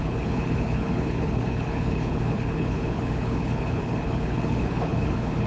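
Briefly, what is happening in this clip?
A running machine's steady drone: a low hum under an even hiss.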